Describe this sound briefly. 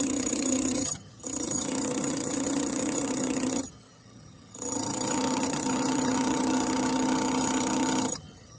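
Hilti TE 2000-AVR electric demolition hammer chiselling into a concrete slab.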